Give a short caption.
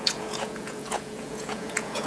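Close-up crunching and chewing of raw fresh vegetables.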